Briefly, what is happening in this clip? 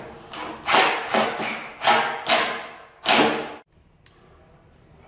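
Cordless impact driver driving fab screws into the corner joint of an aluminium storefront frame, in short trigger bursts. The bursts come in two runs of about six each.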